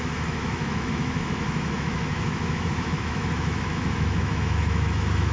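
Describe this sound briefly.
Diesel engine of a JCB 205 tracked excavator running steadily while its hydraulic boom and bucket are worked.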